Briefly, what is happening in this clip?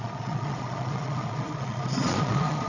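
Dodge B4D pickup's flathead straight-six idling steadily, with several short blips of the throttle.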